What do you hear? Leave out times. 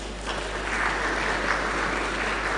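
Audience applauding a speaker as he is welcomed to the stage.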